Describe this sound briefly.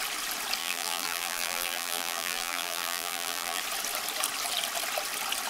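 Water trickling steadily and faintly through a small tabletop fountain of stacked plastic pots into a wash basin.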